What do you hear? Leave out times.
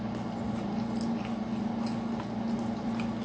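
Crunching and chewing of crunchy crackers.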